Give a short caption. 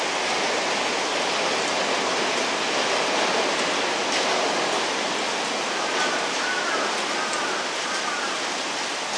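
Steady hiss of heavy rain, with an E7 series Shinkansen approaching over the soaked track and throwing up spray.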